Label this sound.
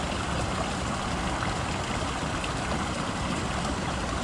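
water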